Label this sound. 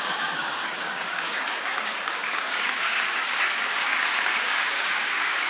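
audience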